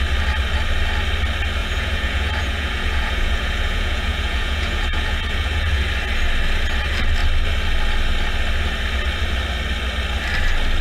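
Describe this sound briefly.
Jarcrac Dual tracked forwarder's engine and loader-crane hydraulics running steadily while the crane loads pulpwood logs, swelling in loudness a few times.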